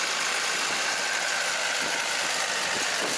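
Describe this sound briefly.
Kubota ER587 combine harvester's diesel engine running steadily while it unloads grain through its auger into a truck.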